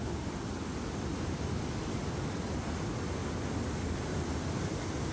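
Water spilling over a low lake dam's weir, a steady rushing that grows slightly louder towards the end.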